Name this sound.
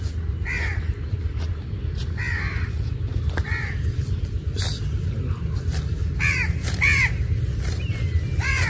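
crow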